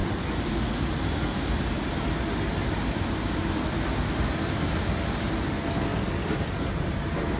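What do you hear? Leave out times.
Steady low rumble of airport apron noise around a parked airliner.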